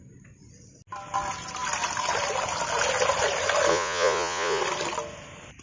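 A stream of water poured into a metal cooking pot, splashing loudly. It starts suddenly about half a second in and stops about four and a half seconds in.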